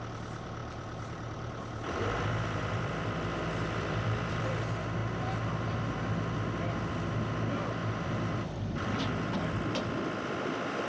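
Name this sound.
pile driver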